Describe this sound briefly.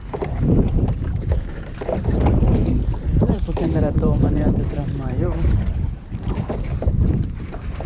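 Wind buffeting the microphone over the rustle and knocks of a trammel net being hauled by hand over the gunwale of a small open fishing boat.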